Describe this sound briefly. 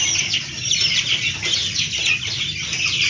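A flock of month-old chicks peeping together, a dense, busy chorus of high peeps.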